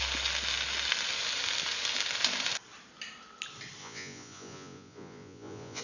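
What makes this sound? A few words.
spoon in glass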